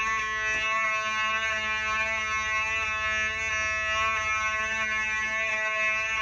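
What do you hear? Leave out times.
1980s Simplex 2903 fire alarm horn sounding continuously: one steady, buzzing tone with no pauses, loud.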